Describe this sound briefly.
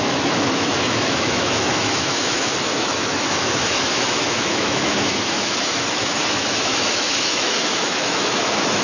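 BNSF double-stack container freight train passing close by: a loud, steady rush of steel wheels on rail.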